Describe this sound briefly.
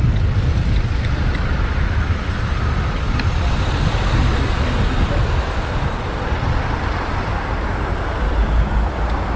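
Wind buffeting the microphone of a cyclist's camera while riding, mixed with the steady running of nearby cars in traffic.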